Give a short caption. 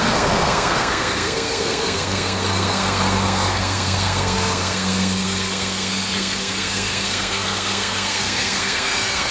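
Battery-powered Tomy Trackmaster toy engine running on plastic track.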